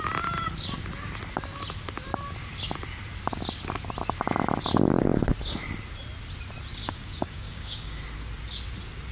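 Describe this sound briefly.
Domestic chickens calling.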